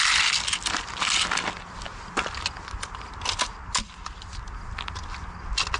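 Crunching steps on gravel and handling noise, with scattered clicks and one sharp knock about four seconds in.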